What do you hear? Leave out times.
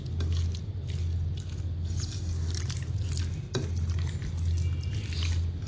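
Wet squelching and small irregular smacks of a hand working a thick spice-and-cream marinade into raw chicken pieces on a plate, with a low steady hum underneath.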